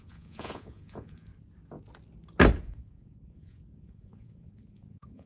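Ford Excursion's rear side door swung shut with one loud slam about two and a half seconds in, after a few faint knocks; the door closes fully.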